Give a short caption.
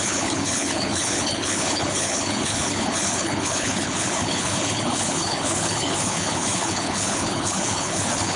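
Automatic cutlery packing machine running.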